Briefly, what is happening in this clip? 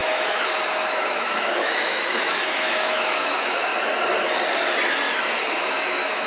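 Shark Duo slim upright vacuum cleaner running on carpet.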